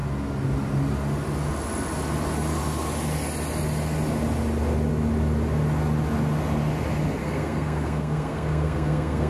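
Passenger multiple-unit train pulling out of the platform and passing close by, gathering speed, with a steady low hum from its running gear and traction equipment over a general rumble.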